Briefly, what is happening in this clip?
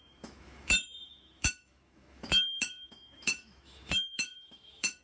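Hand hammer striking a red-hot steel cleaver blade, cut from a tractor's disc plough, on an anvil while forging it to shape.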